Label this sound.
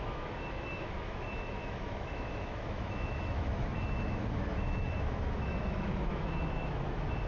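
reversing alarm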